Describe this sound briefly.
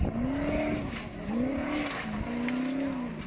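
Formula offroad race car engine revving hard several times, its pitch rising and falling with each blip of the throttle.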